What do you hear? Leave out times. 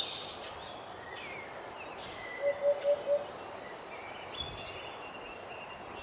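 Wild birds singing, with several songbirds chirping and trilling.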